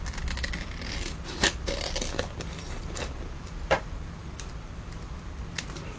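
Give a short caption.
Scissors snipping faintly through the edge of a laminated plastic pouch: two runs of quick cuts with a few single snips between them.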